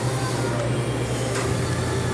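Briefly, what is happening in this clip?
Steady low mechanical hum.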